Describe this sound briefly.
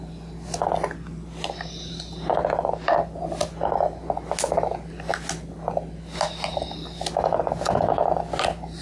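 Plastic toy scissors snipping through strands of Play-Doh hair.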